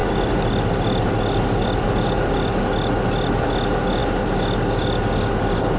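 Cricket chirping steadily at about three short, high chirps a second, over the low, steady rumble of diesel locomotives moving slowly.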